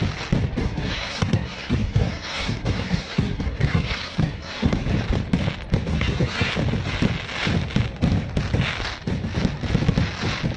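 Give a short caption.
Aerial fireworks display going off in a dense, continuous barrage of shell bursts, with many bangs overlapping and no pause.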